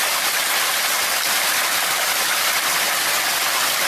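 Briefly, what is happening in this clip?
Heavy rain falling, a steady even hiss.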